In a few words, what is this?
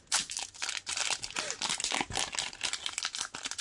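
booster pack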